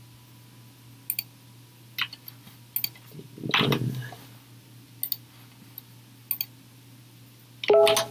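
Computer keyboard and mouse clicks: scattered single taps about a second apart, over a faint steady hum. About three and a half seconds in there is a louder, rougher sound, and near the end a short louder sound with a clear pitch.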